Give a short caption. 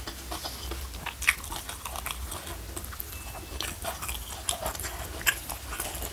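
Close-miked eating sounds: a person biting and chewing crunchy raw lalapan greens.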